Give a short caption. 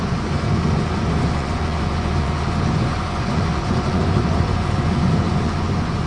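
Diesel locomotive engine idling with a steady hum and a held whine.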